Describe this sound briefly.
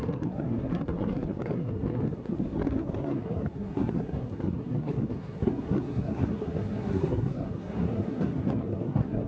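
Rhaetian Railway Bernina line electric train heard from on board as it moves off.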